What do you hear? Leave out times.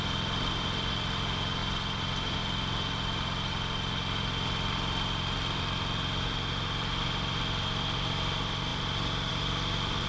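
2008 Harley-Davidson Sportster 883L's air-cooled 883 cc V-twin engine running steadily at cruising speed on the road.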